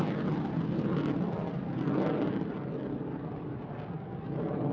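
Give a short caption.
F-15 Eagle fighter's twin turbofan engines heard through a display pass.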